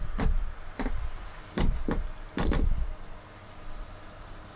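An aluminium-framed solar panel knocking and bumping against a van's ribbed metal roof and roof rails as it is pushed across. The knocks and thuds come in a quick run, busiest in the first three seconds and sparser after.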